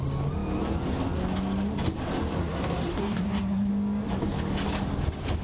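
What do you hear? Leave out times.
Subaru Impreza Group A rally car's turbocharged flat-four, heard from inside the cabin, driven hard on gravel: it revs up and changes gear again and again. Many short sharp knocks and clicks sound over the engine.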